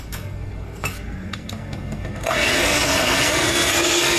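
Bajaj electric hand mixer switched on about halfway through, its motor whirring steadily as the beaters whip cream and mango pulp in a steel bowl. Before it starts there are a few light knocks and clicks.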